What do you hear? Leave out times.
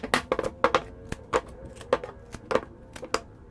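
Wooden segmented rings knocking and clicking against each other as they are handled and fitted together, a quick run of sharp knocks.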